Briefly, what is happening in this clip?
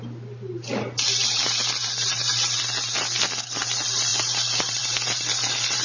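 Gasless flux-cored MIG welding with a Taiwan Power MIG200i inverter welder: the arc crackles and sizzles steadily.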